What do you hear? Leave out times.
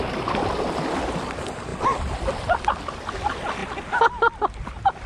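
Steady rain and wind noise over the sea.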